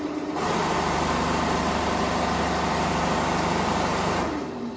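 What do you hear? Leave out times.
Four-head CNC sewing machine stitching quilting lines through fiber-filled jacket panels.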